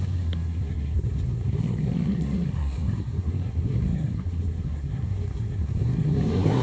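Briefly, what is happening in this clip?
Polaris RZR side-by-side engine revving in repeated throttle blips as it crawls over slick rock, the pitch rising and falling each time.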